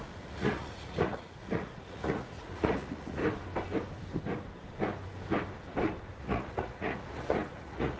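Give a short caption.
Passenger coaches of a steam-hauled train rolling slowly past, their wheels clicking over the rail joints in a steady repeating rhythm, over a continuous hiss.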